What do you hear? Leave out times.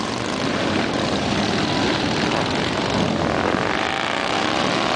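Many cruiser motorcycles riding past one after another as a group pulls out onto the road, their engines overlapping and revving, with pitches that rise and fall as each bike goes by.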